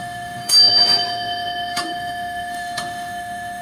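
A roughly 225-year-old longcase (grandfather) clock striking the hour on its bell: one stroke about two-thirds of a second in, the last of the nine, ringing on and slowly dying away. The clock ticks faintly underneath, about once a second.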